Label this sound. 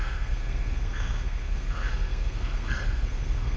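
animal call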